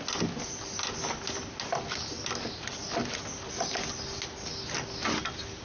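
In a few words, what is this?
car parts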